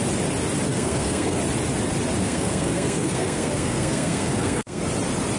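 Steady rushing of a swollen river running over rocky rapids, an even noise with no pitch. It cuts out for an instant about four and a half seconds in.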